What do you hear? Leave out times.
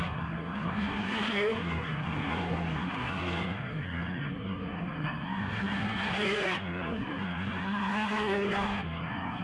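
Several MX2-class motocross bikes racing past one after another, their engines revving up and down and overlapping.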